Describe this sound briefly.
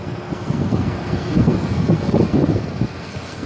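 Bulk carrier's deck cranes working coal grabs: machinery running with irregular clanks and rattles.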